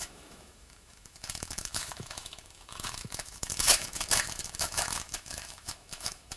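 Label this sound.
card pack wrapper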